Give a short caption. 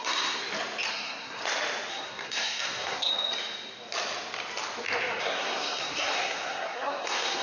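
Badminton rally in a large echoing hall: repeated sharp racket strikes on the shuttlecock and short high squeaks of court shoes on the wooden floor, with voices of other players throughout.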